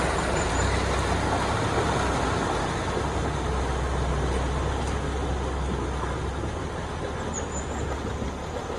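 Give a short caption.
A four-wheel-drive vehicle's engine running steadily.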